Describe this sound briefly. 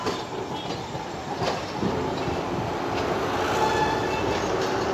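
Old street tram passing close by: its steel wheels clatter and knock over the rails, with the running noise carrying some faint steady high tones.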